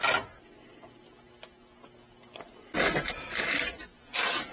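Fiberglass wire-pulling rod and wires scraping and clicking against the plastic dashboard as they are fed through: a sharp click right at the start, a few faint ticks, then a couple of seconds of scraping and rustling.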